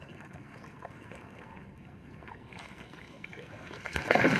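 Hooked catla fish thrashing at the surface near the bank. Faint water sounds at first, then a louder splash of churned water about four seconds in.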